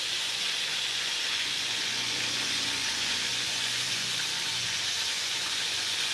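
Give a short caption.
Whole quails frying in hot oil in a wok: a steady sizzle, with a few faint pops here and there.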